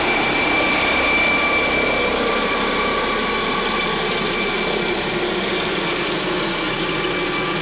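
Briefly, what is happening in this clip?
Air ambulance helicopter lifting off close by: loud turbine whine over heavy rotor noise.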